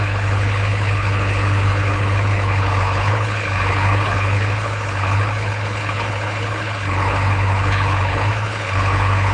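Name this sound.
backhoe loader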